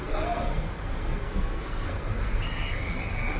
Lu Xun Park, Hongkou District - Noisy sound Recreation Area
Sitting in the square outside cafe, Loud sound inside the park play area, Binaural recording, Zoom H6+ Soundman OKM II
23 November 2013, 12:41